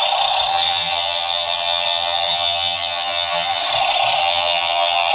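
Simulated Star 266 truck engine sound from the model's sound module, played through its small loose loudspeaker: a steady, tinny running noise with no bass.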